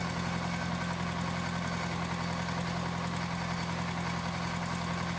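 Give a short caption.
Engine driving an old geared marine-railway cable winch, idling steadily at an even pitch.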